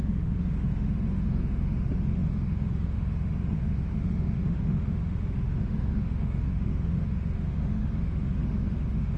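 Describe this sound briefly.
Ford Bronco driving: a steady low rumble of engine and road noise, with a few brief knocks or rattles.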